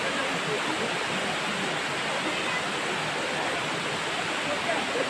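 Waterfall and its stream of fast water over rocks, a steady, even rush with no breaks.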